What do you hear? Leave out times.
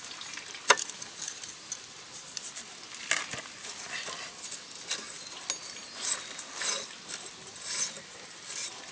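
A metal rod scraping and clinking against a metal pipe while it is worked in a plastic basin of liquid, with scattered sharp metallic clicks.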